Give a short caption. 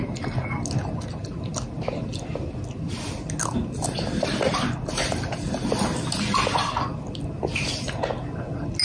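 A toddler eating spaghetti with a fork: soft chewing and slurping of noodles, with scattered light clicks of the fork against the bowl.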